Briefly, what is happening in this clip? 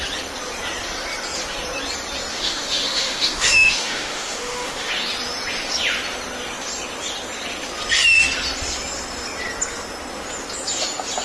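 Wetland wildlife ambience.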